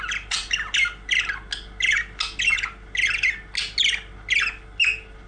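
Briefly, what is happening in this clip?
Budgerigar chattering.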